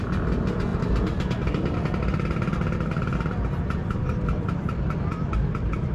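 Motor scooter engines running, a steady low rumble. A quick regular pulse, about four a second, joins about halfway through.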